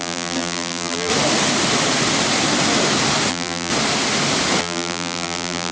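Hot-spring water of Kusatsu's Yubatake pouring over rocks into a pool: a steady, loud rush of falling water, with faint voices of people under it.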